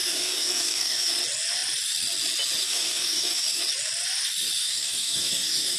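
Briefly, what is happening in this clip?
Handheld angle grinder grinding steel on a tractor's front axle bracket, a steady high whine with the hiss of the disc biting the metal. It is grinding down the spot to be welded on a broken part.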